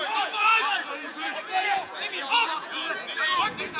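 Spectators' voices talking over one another: overlapping chatter of several men.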